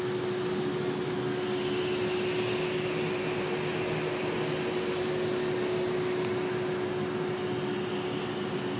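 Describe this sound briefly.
HAAS TM-1P vertical machining center running idle, a steady mechanical hum with one strong steady tone.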